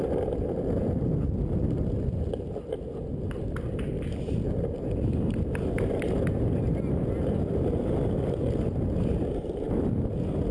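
Longboard wheels rolling over asphalt: a steady, loud low rumble, with a few light clicks in the middle.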